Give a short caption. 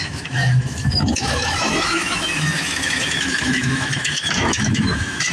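Natural-gas automated side-loading garbage truck running while its arm grips a green-waste cart and lifts it up over the hopper, with a steady high whine and squeal from the lifting arm and knocks and rattles from the cart.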